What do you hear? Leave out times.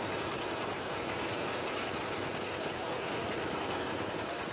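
Diesel engine running steadily, a continuous unbroken drone.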